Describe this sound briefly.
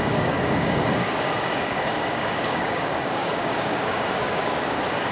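Long Island Rail Road M3 electric train car running beside the platform: a steady hum with a faint high whine.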